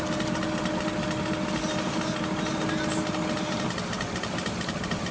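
Boat engine running steadily: a low, fast-pulsing rumble with a held hum over it that drops away about three and a half seconds in.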